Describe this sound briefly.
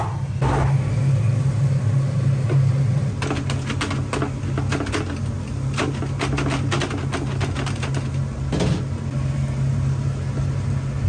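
Steady low mechanical hum, with scattered clicks, knocks and metal clatter from work at a charcoal roasting oven and its metal lid.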